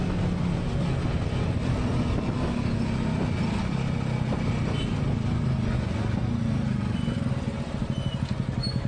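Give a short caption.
TVS Apache 310 motorcycle's single-cylinder engine running under way, its pitch rising and falling with the throttle and gear changes.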